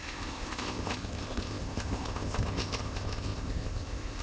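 Wind rushing over a bike-mounted camera's microphone while riding a mountain bike on a dirt trail, with scattered clicks and rattles from the bike.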